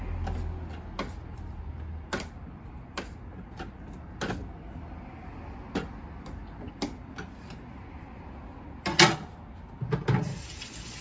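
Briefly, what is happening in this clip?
A spoon clicking and scraping against a dish as okra is turned in batter.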